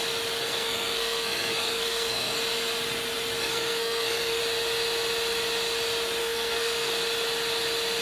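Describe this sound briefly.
Anex electric hand mixer running with its two beaters whipping cream in a glass bowl: a steady motor whine over a hiss.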